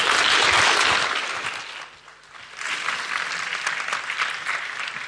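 Audience applauding in a hall. A loud burst fades about two seconds in, then a second, quieter wave of clapping follows.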